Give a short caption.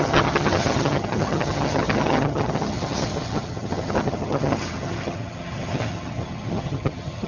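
A boat under way: its engine runs with a steady low hum beneath heavy wind buffeting on the microphone and water rushing past the hull.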